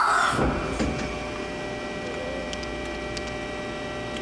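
Mori Seiki NH4000 DCG horizontal machining center running with a steady hum during an automatic pallet change. A loud hiss cuts off about half a second in, and a few faint clicks follow.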